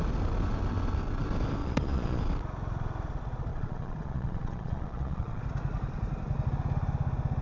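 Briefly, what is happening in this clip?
Motorcycle engine running at road speed with wind noise on the microphone.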